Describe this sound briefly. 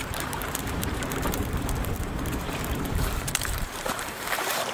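Wind buffeting the microphone over lapping lake water, with several sharp cracks of dry sticks being snapped by hand for the campfire.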